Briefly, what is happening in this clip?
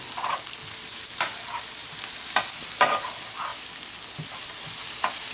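Sliced onions sizzling steadily as they sauté in butter in a frying pan, with about five sharp clicks and a few scrapes as tongs stir them against the pan.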